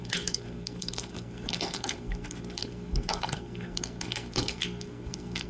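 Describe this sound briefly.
Snap-off utility knife blade cutting and shaving a dry, crumbly recycled soap bar, giving irregular crisp crunches and scraping crackles as pieces break away. A faint steady hum runs underneath.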